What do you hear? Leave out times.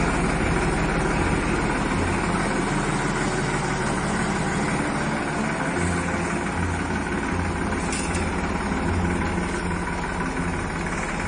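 A new Massey Ferguson 9500 tractor's diesel engine running steadily at idle, just after being started with the key.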